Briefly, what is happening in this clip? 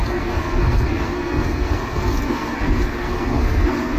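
Wind buffeting a handlebar-mounted action camera's microphone, with tyre rumble from a mountain bike riding fast on asphalt.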